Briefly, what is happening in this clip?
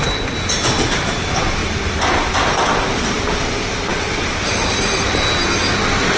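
Model trains running on a layout track, with an uneven clatter of clicks from the moving trains.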